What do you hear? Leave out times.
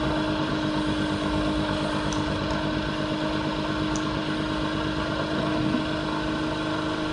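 Vacuum pump of a DIY desoldering rig running with a steady hum.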